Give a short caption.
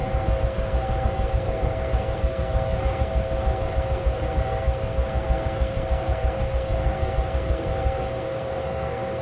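Carbon-steel yanagiba blade stroked back and forth on a wet waterstone in quick, regular sharpening strokes, with a steady multi-tone hum underneath.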